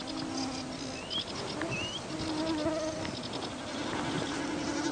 Common Snipe flying in the bog: Estonia
Common Snipe flying in the bog at night in Estonia